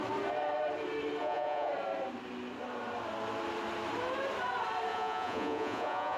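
A crowd of voices singing together in long held notes, phrase after phrase, over a steady hiss.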